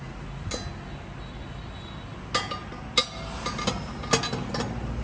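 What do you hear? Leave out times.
Metal lid of an antique cast-metal incense burner clinking against its body as it is handled.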